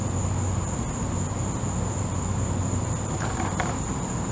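Steady high-pitched insect drone of summer crickets, one unbroken tone, over a low steady rumble. Near the end a louder, brighter sound comes in.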